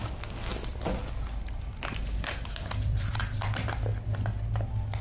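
Plastic crinkling and rustling as a sealed plastic takeaway tub is pulled from a thin plastic carry bag, then fingernails picking and scratching at the tub's sealed lid edge, with many small sharp crackles and clicks.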